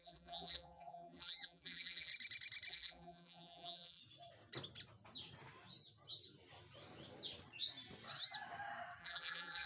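Male olive-backed sunbird singing: high, thin chirps and sharp call notes, broken by two loud, fast trills, the rapid 'nembak' bursts that bird-keepers prize. One comes about one and a half seconds in and lasts about a second; the other comes near the end.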